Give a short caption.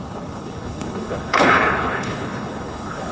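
A cue striking the cue ball in a three-cushion carom shot.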